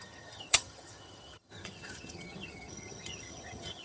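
A single sharp strike of a matchstick on a matchbox about a second in, over small birds chirping and whistling.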